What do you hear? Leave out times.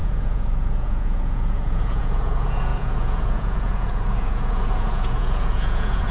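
Car engine idling, heard from inside the cabin as a steady low rumble.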